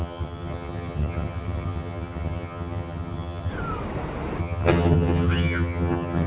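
Aerial fireworks going off. A steady low rumble gives way to one loud sharp boom about five seconds in, followed by two smaller bangs, with faint high whistles gliding up and down.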